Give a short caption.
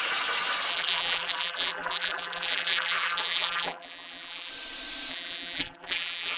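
Razorweld 45-amp plasma cutter's arc cutting metal plate on a CNC table.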